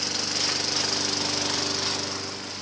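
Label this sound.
lawn mower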